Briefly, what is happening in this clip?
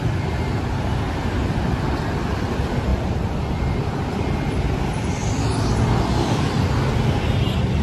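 Steady road traffic of cars, trucks and motorbikes passing on a multi-lane city boulevard.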